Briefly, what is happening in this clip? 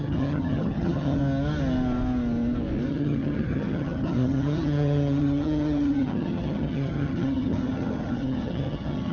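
Kayo KT250 two-stroke dirt bike engine being ridden hard, its pitch climbing and dropping over and over as the throttle is opened and chopped through the track's corners and jumps.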